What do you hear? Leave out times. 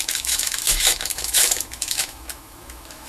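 Foil trading-card packs being torn open and crinkled, and a stack of cards being handled and tapped square. The sound is faint: scattered rustles and sharp little clicks.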